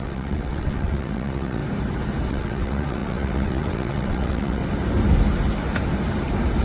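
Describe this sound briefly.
Car road noise heard from inside the cabin while driving.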